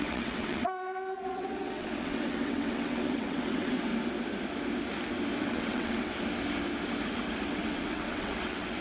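Class 232 'Ludmilla' diesel locomotive running light past, its V16 diesel engine droning steadily. It gives one short horn blast about a second in.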